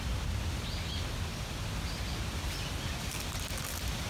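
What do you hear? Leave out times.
Outdoor ambience: a steady low wind rumble on the microphone, with faint, repeated small-bird chirps.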